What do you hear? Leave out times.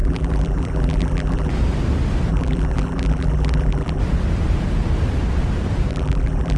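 A large waterfall's rushing water, loud and even.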